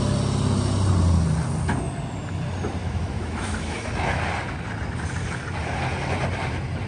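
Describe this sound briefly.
Ford F-350's 6.7 L Power Stroke turbodiesel V8 working under load as it tows a semi trailer out of the mud.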